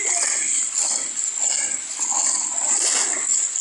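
Footsteps wading through shallow seawater, with uneven splashing and sloshing and one stronger splash about three seconds in.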